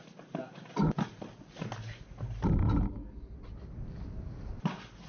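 Pickup basketball game heard from a camera on the hoop: several heavy thuds from the ball against the backboard and rim, the loudest near the end as a layup goes up, along with players' shouts.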